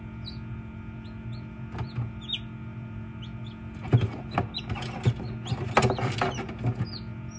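Newly hatched chicks peeping in short high calls over the steady hum of an egg incubator. From about three and a half seconds in comes a run of light taps and scuffs, which is the loudest sound.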